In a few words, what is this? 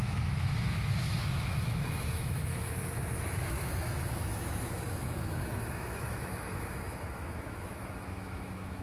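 jet airliner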